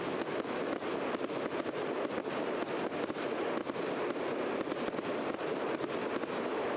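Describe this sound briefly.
A firework cake (battery) firing without a break: a dense, continuous stream of shots, bursts and crackle.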